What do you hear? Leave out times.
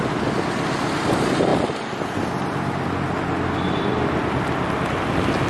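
Cars driving slowly past one after another, engines and exhausts rumbling.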